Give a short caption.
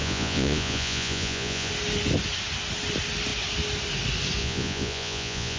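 Airbus A380 taxiing past, its Rolls-Royce Trent 900 jet engines running at low taxi power: a steady rush with a faint hum that comes and goes. Wind buffets the microphone.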